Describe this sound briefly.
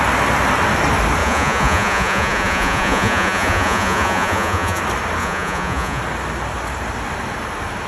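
City street traffic.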